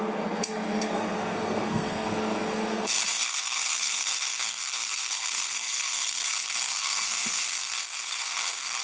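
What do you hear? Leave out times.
Flux-core wire-feed welder laying beads.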